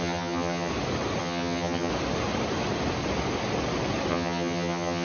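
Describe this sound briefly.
River water rushing steadily over rapids.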